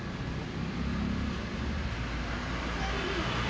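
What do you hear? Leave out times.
Road traffic noise.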